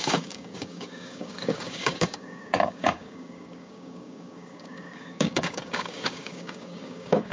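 Bottles and plastic food containers being shifted on a cupboard shelf, knocking and clicking against each other: a few sharp knocks, a pair about two and a half seconds in and the loudest pair near the end.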